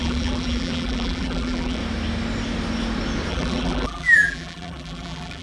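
A steady low hum and rumble with faint high chirps cuts off abruptly about three and a half seconds in. Just after, a bird gives a single short whistled note falling in pitch, the loudest sound here, over a quieter background.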